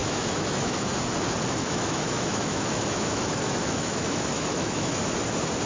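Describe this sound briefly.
The Rhine Falls: a large waterfall's plunging water and churning white water, making a loud, steady rush with no break.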